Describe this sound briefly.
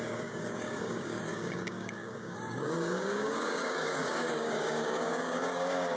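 Jeep Cherokee engines in a sand drag race: first a steady engine note at the line.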